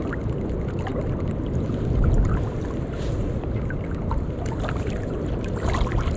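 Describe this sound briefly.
Steady low rumble of wind buffeting the microphone over flowing river water.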